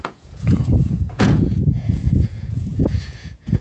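A few sharp knocks and clunks as a metal part is handled and set in place on a truck cab, the loudest about one and a half seconds in, over low handling noise.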